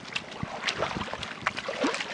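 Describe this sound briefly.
Shallow muddy water splashing and sloshing as hands grope inside a bamboo plunge basket trap and feet wade through the water.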